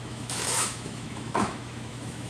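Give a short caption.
Plastic cling wrap being pulled from its box and torn off.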